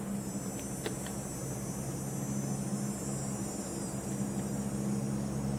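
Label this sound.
hum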